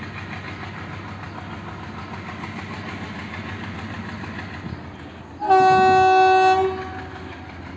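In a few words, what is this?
diesel locomotive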